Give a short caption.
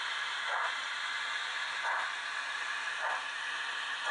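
H0-scale Märklin model steam locomotive setting off slowly.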